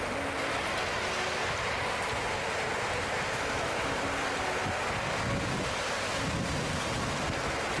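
Steady rain falling, an even hiss throughout, with a low rumble about five to seven seconds in.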